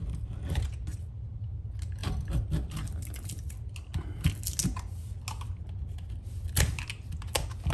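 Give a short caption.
Utility knife blade scraping and picking at the bare metal tang of an old knife: a string of irregular short scrapes and clicks over a steady low hum.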